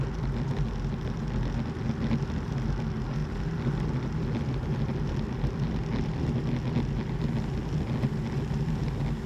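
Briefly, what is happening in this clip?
Steady wind noise buffeting an action camera's microphone, with the rumble of racing-bike tyres on brick paving, at about 40 to 50 km/h.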